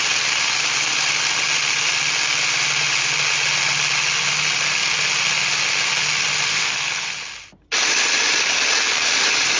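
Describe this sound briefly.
Hand blender with a whisk attachment whipping cold heavy cream in a plastic beaker. A few clicks and knocks first.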